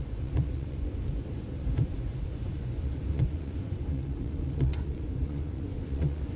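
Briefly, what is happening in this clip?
Road travel noise from a moving vehicle: a steady low rumble with irregular low thumps, like wind and road buffeting.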